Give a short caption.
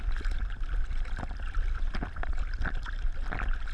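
A swimming dog's paddling stirring water into irregular splashing and sloshing, picked up by a camera in a waterproof case strapped to the dog's back.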